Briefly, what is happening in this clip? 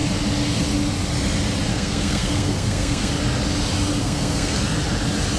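Compressed air hissing steadily from a paint spray gun while it sprays, over a constant rumble and low hum.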